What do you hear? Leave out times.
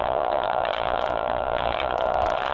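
Footsteps through grass and undergrowth: irregular rustles, crackles and snaps of brushing vegetation over a steady hiss.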